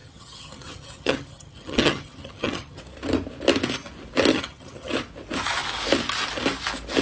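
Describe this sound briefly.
Crushed ice being chewed.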